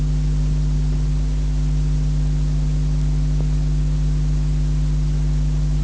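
Steady low electrical hum made of several constant tones, with a faint hiss over it.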